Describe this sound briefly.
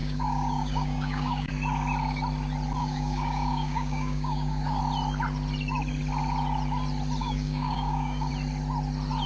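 Outdoor wildlife chorus.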